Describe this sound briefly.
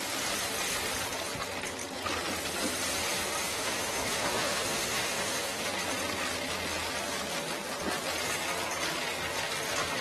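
Shark Navigator upright vacuum running at full suction over the edge of a pink shag rug, with a steady motor whine under a loud rushing hiss and the crackle of debris being sucked up. The level dips briefly a few times as the vacuum is moved.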